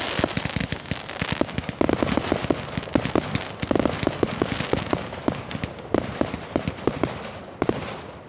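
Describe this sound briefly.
Xplode XP4650 'Big Desaster' F3 compound firework battery (19, 25 and 30 mm tubes) firing.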